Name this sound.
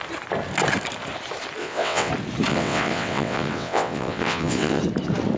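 gunshot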